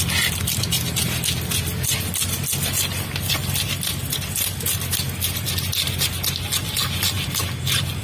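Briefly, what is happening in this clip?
Scales being scraped off a rohu fish with a hand-held scraper.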